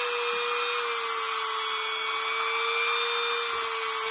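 TacLife rotary tool running free at speed setting 4 of 6, no bit touching anything: a steady motor tone over a hiss, its pitch sagging slightly about a second in.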